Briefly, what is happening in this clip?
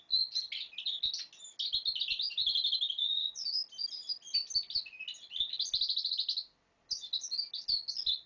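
Male canary singing: long phrases of rapid trills and rolling warbles.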